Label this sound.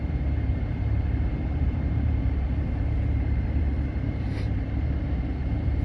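diesel truck engine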